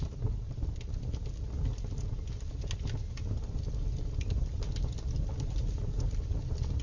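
Wood fire burning: irregular sharp crackles and pops over a steady low rumble.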